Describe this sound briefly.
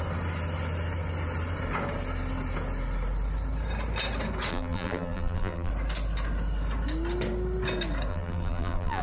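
Caterpillar hydraulic excavator's diesel engine running under load, a loud steady low drone, with knocks of the bucket and rock now and then.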